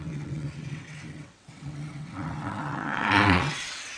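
Chalk dragged across a blackboard, skipping as it goes and leaving a dotted line, giving a rough, rattling buzz. It stops briefly about one and a half seconds in, then grows louder and brighter to its loudest point shortly before the end.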